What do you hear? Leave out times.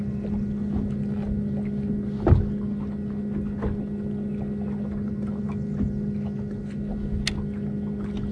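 Bow-mounted electric trolling motor on a bass boat running with a steady hum, while small knocks, likely water slapping the hull, come now and then.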